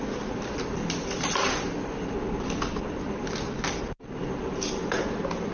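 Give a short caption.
Snack packets in crinkly plastic wrappers being handled and set into a plastic lunch box tray: scattered light crinkles and taps.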